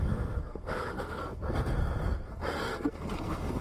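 Hard breathing and straining, with snow and branches rustling, as a rolled-over snowmobile is heaved by hand back over onto its track. The sounds come in several loud bursts about a second apart.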